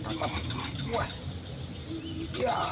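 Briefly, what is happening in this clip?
Insects trilling in one steady, high-pitched drone that does not let up, under a man's short exclamations.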